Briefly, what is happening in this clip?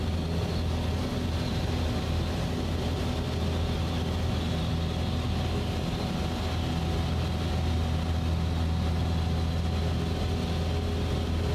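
Light aircraft's propeller engine droning steadily in cruise flight, heard from inside the cockpit: a deep hum with steady overtones and the rush of air over the cabin.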